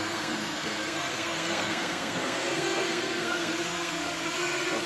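Small electric motors and propellers of indoor radio-controlled aircraft buzzing steadily, the pitch wavering as the throttle changes, with the echo of a large hall.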